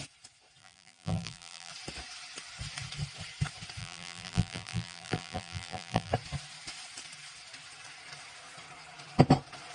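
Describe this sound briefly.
Pork pieces sizzling in an electric hot pot while a wooden spatula stirs them, with scattered sharp knocks of the spatula against the pot. The hiss breaks off briefly a few times.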